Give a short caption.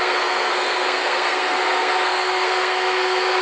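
Corded electric drill running with no load.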